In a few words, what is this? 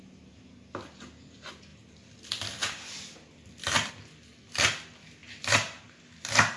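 knife chopping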